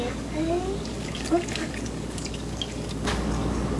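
Water being poured from a glass measuring cup into a glass bowl of dry cake mix: faint trickling and dripping, with a few short rising plinks in the first second and a half.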